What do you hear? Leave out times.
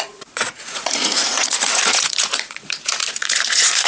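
Cookies being crushed into fine crumbs.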